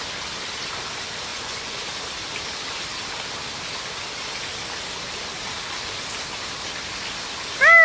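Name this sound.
cat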